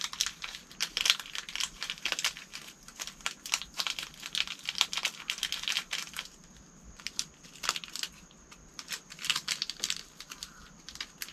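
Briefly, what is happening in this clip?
Sapporo Ichiban shio ramen soup-base sachet being torn and crinkled between the fingers as its powder is shaken into the pot.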